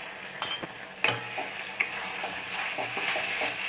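Chilli chicken sizzling in a kadhai while it is stirred with a wooden spatula: a steady frying hiss with a few sharp knocks and scrapes of the spatula against the pan.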